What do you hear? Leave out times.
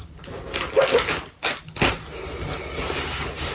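Rustling and crinkling of cross-stitch projects being handled and swapped.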